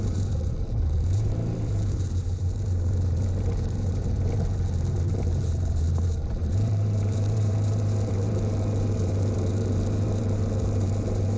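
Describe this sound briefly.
Suzuki DR650's single-cylinder four-stroke engine running steadily at cruising revs under a rush of wind and road noise.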